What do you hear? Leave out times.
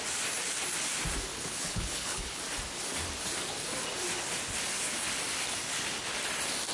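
Soft rustling and crinkling of a foil-tinsel wand toy swept across a fabric bed cover and batted by two exotic shorthair kittens' paws, in many short irregular crackles.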